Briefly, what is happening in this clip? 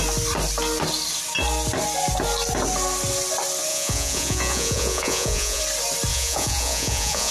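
Chopped onion, garlic and chives sizzling in olive oil in a metal pot as they sauté. A wooden spoon stirs them, knocking against the pot in frequent sharp clicks.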